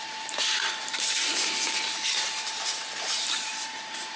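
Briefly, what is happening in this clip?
A cardboard retail box being opened by hand: soft rustling and scraping of card and paper, with a few light clicks.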